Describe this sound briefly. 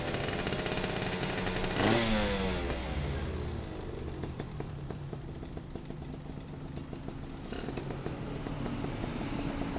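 Suzuki Satria 120 two-stroke single-cylinder engine, breathing through an aftermarket CMS underslung exhaust, idling and being revved in place.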